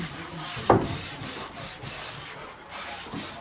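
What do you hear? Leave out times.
Hand rubbing in repeated strokes over the bare wooden inside of a drawer, faint and scratchy.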